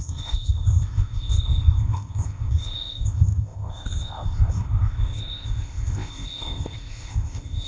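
Insects chirping: a short, high note repeated about once a second, over a steady low rumble.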